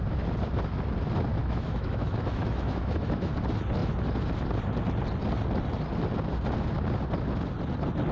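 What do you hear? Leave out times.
Steady wind rush on the microphone of an action camera mounted outside on a moving car's bonnet, a loud, even noise without a clear engine note or separate events.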